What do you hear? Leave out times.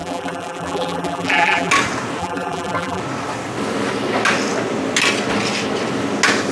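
Stir-frying in a giant wok: a metal utensil strikes and scrapes the wok in scattered sharp clanks while garlic, onion and meatballs fry in it over a steady hiss.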